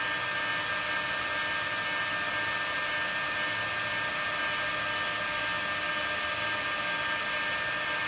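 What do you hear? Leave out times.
Acer E-lathe 17SeriesG engine lathe running with its spindle turning at a constant 876 rpm: a steady mechanical whine made of several level tones that does not change.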